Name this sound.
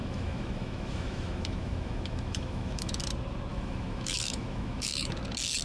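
ratchet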